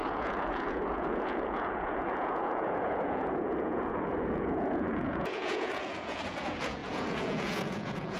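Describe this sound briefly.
Loud, steady jet noise from an F-35A's afterburning turbofan as the fighter takes off and climbs on afterburner.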